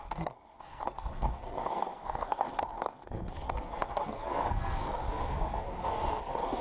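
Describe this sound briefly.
Hockey skate blades carving and scraping across outdoor rink ice as the skater carrying the camera skates, a continuous rushing scrape with a low rumble under it.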